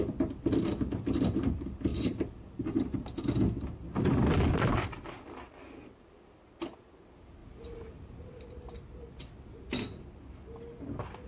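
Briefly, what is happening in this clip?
Plastic engine undertray (splash guard) being worked loose under a car, with clicks and rattles of screws and tools.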